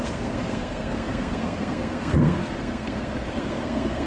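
Steady low background hum, with one short, louder sound a little past halfway through.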